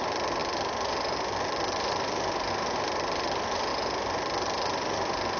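16mm film projector running steadily, a continuous mechanical whirr with no breaks or changes.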